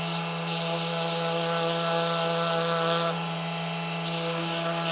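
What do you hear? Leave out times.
About eight sharp metallic taps in quick succession, each ringing briefly: a 1/4-20 nut being tapped down into a plywood knob's hole on a threaded bolt.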